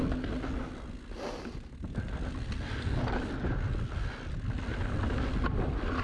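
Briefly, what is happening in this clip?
Wind buffeting the microphone of a camera on a mountain bike riding down rough dirt single track, with scattered knocks and rattles from the bike over the trail.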